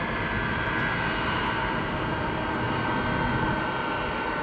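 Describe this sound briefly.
Four jet engines of a Boeing 747 freighter running at taxi power.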